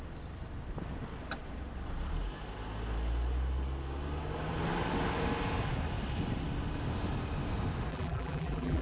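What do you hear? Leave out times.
Manhattan street traffic with a steady low rumble.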